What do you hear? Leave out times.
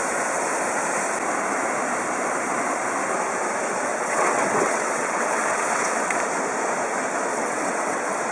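Waterfall pouring into a rock pool: a steady, dense rush of falling water.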